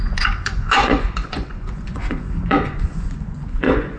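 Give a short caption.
Irregular metal clinks and knocks as an AC compressor and its bolts are handled and fitted by hand onto a mounting bracket on an engine.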